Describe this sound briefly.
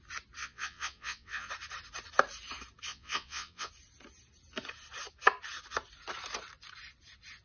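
Round ink blending tool scrubbed over the edges of a paper tag: a quiet run of short, irregular scratchy rubbing strokes, with some paper handling.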